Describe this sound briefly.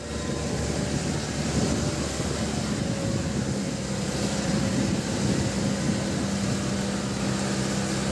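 Motorised bangka outrigger boat's engine running steadily at cruising speed, with water and wind rushing past the hull.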